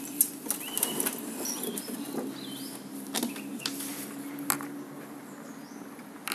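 Handling noise from a handheld phone camera being moved about: scattered sharp clicks and rustles over a steady low hum, with a few faint chirps early on.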